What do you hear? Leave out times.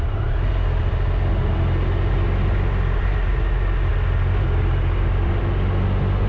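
Motorcycle engine and wind rush while riding along a road.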